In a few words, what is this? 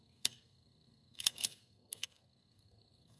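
handling noise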